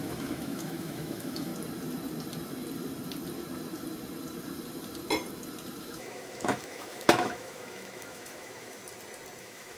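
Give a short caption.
Kitchen sounds: a steady rushing noise that slowly fades.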